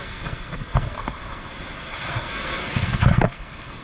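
Shallow surf washing over sand, a steady hiss of moving water, with wind buffeting the microphone; the loudest gust comes as a low rumble about three seconds in.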